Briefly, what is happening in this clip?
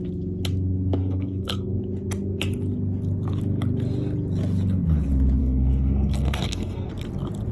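Close-up eating sounds: crunchy bites and chewing of sauce-coated Korean fried chicken, with sharp crackling clicks throughout.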